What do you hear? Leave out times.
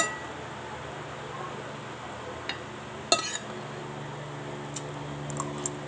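Metal spoon clinking and scraping against a ceramic plate while eating rice. The clinks are sharp and come at irregular intervals.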